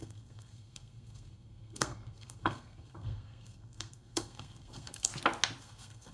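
Slime being kneaded and squished by hand as squares of toilet paper are worked into it, giving irregular sticky clicks and pops over a low steady hum.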